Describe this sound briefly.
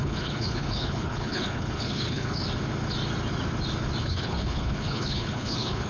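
Dorset sheep bleating now and then.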